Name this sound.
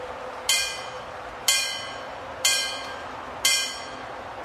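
crossing bell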